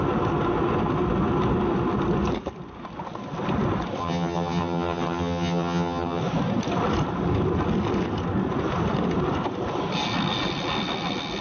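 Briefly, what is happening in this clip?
Wind rushing over a handlebar-mounted action camera's microphone on a road bike at race speed, with tyre and road noise underneath. A high, steady whine comes and goes a few times.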